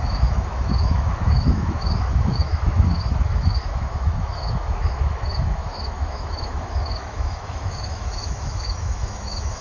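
A cricket chirping steadily, short high chirps about twice a second, over wind rumbling on the microphone.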